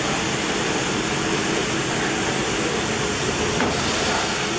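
25 kW high-frequency PVC tarpaulin welding machine running with a steady mechanical drone and hum. About four seconds in there is a click followed by a short hiss.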